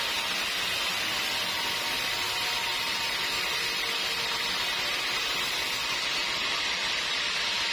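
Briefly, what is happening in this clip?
Band sawmill running steadily, its blade ripping lengthwise through a teak log, a constant rushing sawing noise over the machine's hum.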